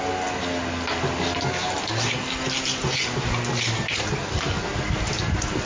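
Thin stream of tap water splashing into a water-filled stone basin, with drips, splashes and sloshing as a fish is rinsed and handled in the water.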